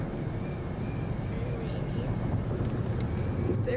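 Steady road noise inside a car at highway speed on a rain-wet road: a low rumble with tyre hiss.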